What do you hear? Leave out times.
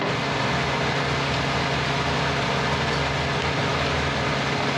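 Steady hum of shop machinery with scattered light knocks of metal parts being handled on a steel workbench.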